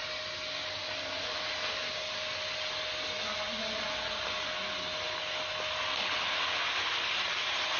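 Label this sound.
pouring grain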